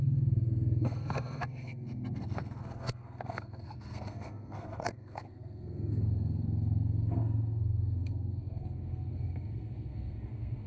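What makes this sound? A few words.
handling noise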